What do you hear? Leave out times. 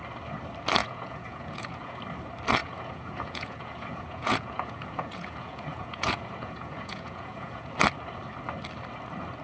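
Dishwasher running its wash cycle, heard from inside the tub: a steady rush of the circulation pump and spraying water.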